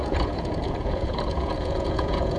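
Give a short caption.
Steady rumble of a bicycle riding over brick paving, heard through a handlebar-mounted camera, with a few sharp knocks from bumps in the paving.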